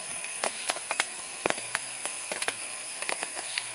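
Elephants tearing up and munching grass and greens: a run of irregular crackling snaps, several a second, over a steady high background drone.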